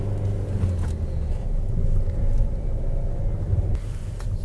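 Car engine and road noise heard from inside the cabin while driving: a low steady hum that eases off about one and a half seconds in.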